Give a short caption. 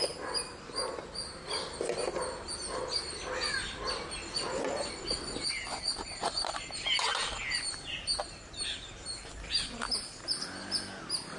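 Kitchen knife cutting bell peppers on a steel plate: irregular sharp taps of the blade on the metal, over steady high chirping in the background.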